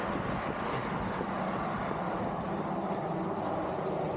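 Road traffic: a steady rush of car tyres and engines passing on the road alongside.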